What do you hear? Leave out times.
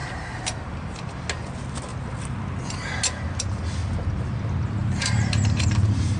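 Torque wrench on a wheel's lug nuts: a scattering of sharp metallic clicks as each nut is double-checked for torque.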